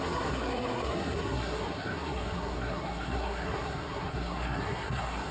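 Black Hawk helicopter rotor thudding low overhead while a large crowd screams and cheers, many high voices overlapping.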